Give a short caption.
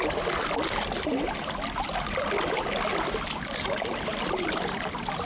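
Shallow river water running and rippling around a wading angler's legs.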